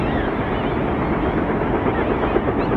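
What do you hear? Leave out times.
Distant steam locomotive CP 2816, a Hudson-type 4-6-4, working as it pulls a train away, heard over a steady outdoor rush.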